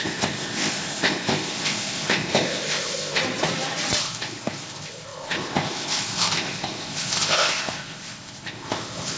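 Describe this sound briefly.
Aluminium foil food-container production line running: a steady low hum under continual metallic clicking and clatter, with hissing.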